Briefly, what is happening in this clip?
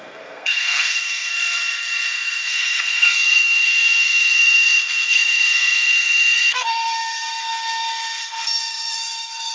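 Power saws cutting wood in a series of short clips.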